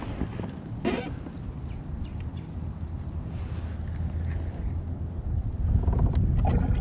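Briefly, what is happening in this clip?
Wind buffeting a chest-mounted action camera's microphone as a low, uneven rumble, with water against a kayak hull and scattered sharp clicks and knocks from handling a baitcasting rod and reel.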